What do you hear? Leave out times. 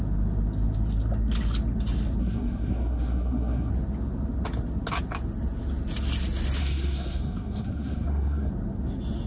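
Steady low rumble of a car, heard from inside the cabin, with a few spells of paper rustling and some light clicks and handling noises while a patty is eaten from its paper bag.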